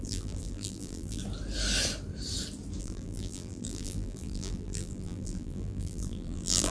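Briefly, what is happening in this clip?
A person eating close to the microphone: crisp crunching bites and chewing.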